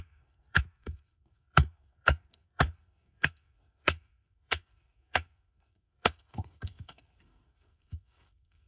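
Work Tuff Gear Puzon Wilderness Bowie 7 being batoned through a log: about ten sharp knocks of the baton on the blade's spine, roughly two a second. About two-thirds of the way in there is a quick run of smaller cracks as the log splits apart, then one last knock.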